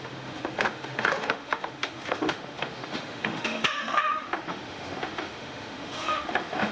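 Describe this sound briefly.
Plastic radiator cooling-fan shroud of a Dodge Dart being wiggled and pulled up out of a cramped engine bay, with irregular clicks, knocks and scraping as it rubs against the radiator and surrounding parts.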